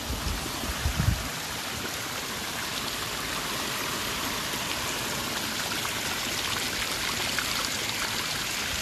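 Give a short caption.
Water spilling in a thin sheet over the top of a long concrete weir wall and splashing down its face onto the rocks below: a steady rushing splash.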